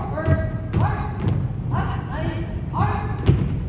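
Marching footsteps of an armed drill team striking a hardwood gym floor in unison, with a shouted voice calling cadence four times, about once a second, in time with the steps.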